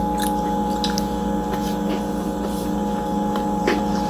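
Steady electrical mains hum made of several fixed tones, with a few faint clicks near the end.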